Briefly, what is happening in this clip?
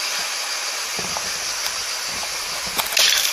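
Shallow river running over stones, a steady rushing hiss, broken by a few short sharp clicks.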